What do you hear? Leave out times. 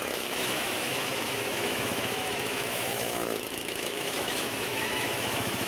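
Motorcycle and small-car engines running hard as the vehicles circle the vertical wooden wall of a Well of Death.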